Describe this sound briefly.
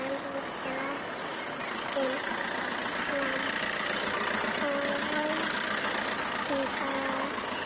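A young girl's voice singing short wordless syllables, soft and repeated.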